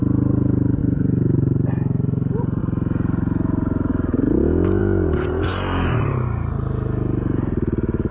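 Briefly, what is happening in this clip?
Suzuki DR-Z single-cylinder four-stroke dirt bike engine heard close up from on board, its revs rising and falling again and again as it is ridden over rough ground.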